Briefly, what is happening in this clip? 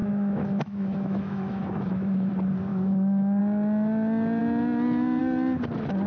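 The K20-swapped Honda Civic EJ9's four-cylinder engine and exhaust running under way.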